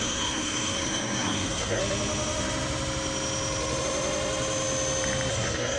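Radio-controlled model jet flying overhead, its motor giving a steady high-pitched whine.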